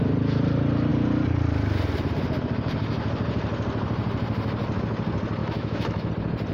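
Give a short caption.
Honda Forza 300 scooter's single-cylinder engine and exhaust heard while riding.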